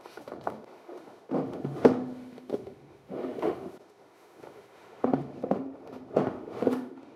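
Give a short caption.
Plastic seedling trays of potted onion starts clunking and rattling as they are lifted and set into a wheelbarrow, in several irregular bursts of knocks.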